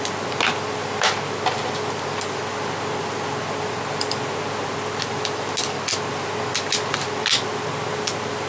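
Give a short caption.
Crinkly plastic wrapper of a Magic: The Gathering Portal Three Kingdoms booster pack being handled, in scattered clusters of small crackles with a few single sharp snaps, over a faint steady hum.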